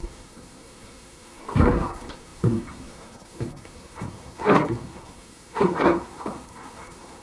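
Irregular knocks, scrapes and creaks of wooden boards, about five of them spread through the stretch, as someone clambers through a cramped wooden stairway.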